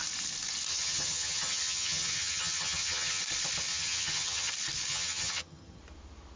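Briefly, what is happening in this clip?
Chopped bacon sizzling loudly in a frying pan, with scattered clicks and taps as tongs stir the pieces.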